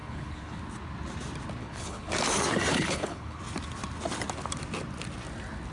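Handling noise as a hermetic compressor housing is picked up and turned over on cardboard: a burst of rustling with a few sharp knocks about two and a half seconds in and some clicks near the end, over a steady low background hum.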